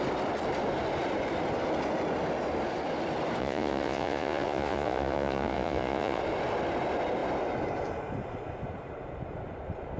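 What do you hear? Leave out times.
Freight train of covered hopper wagons hauled by a class 441 electric locomotive passing close by.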